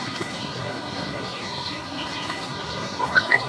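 Birds chirping over a steady outdoor background hiss, with a few short, louder rising chirps near the end.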